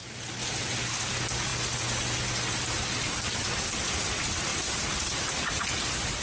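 Steady rain falling, an even hiss of raindrops, with a few sharp ticks about five and a half seconds in.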